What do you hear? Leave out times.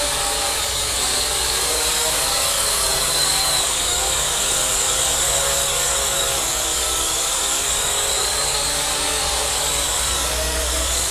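Small toy VTOL RC plane (Falcon) in hovering flight, its propellers and small electric motors giving a steady high whine that wavers up and down in pitch.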